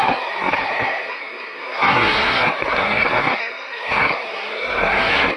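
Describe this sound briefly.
FPV quadcopter's brushless motors and propellers whining, the pitch rising and falling as the throttle is punched and eased in about half a dozen surges. The sound is heard through the onboard camera's microphone, with wind rush in each burst and a steady thin high tone underneath.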